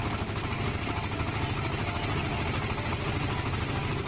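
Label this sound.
boat engine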